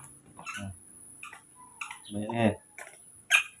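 A baby monkey giving a few short, high squeaks, with a person's brief low hum about halfway.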